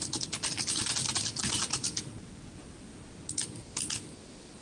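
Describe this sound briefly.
Typing on a computer keyboard in bursts of rapid key clicks with short pauses between them.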